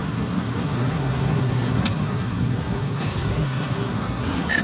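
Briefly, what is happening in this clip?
Steady road traffic noise, vehicle engines running by the roadside, with a single sharp knock late on.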